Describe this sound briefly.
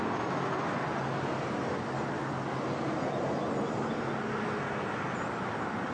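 Steady engine rumble with a low hum that wavers slightly in pitch.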